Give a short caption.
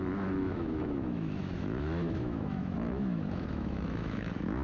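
Motocross dirt bike engine revving hard and falling back over and over as the rider works the throttle and shifts gears, heard up close from the rider's own helmet camera.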